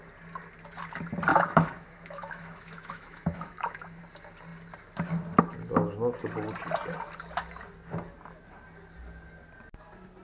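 Long wooden paddle stirring steamed rice in water inside a plastic barrel: irregular sloshing and splashing, with occasional sharp knocks.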